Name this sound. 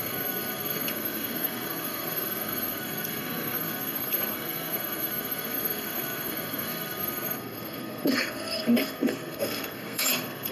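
dishes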